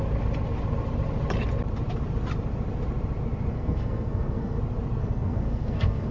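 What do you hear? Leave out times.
Steady engine and road rumble heard from inside a coach bus.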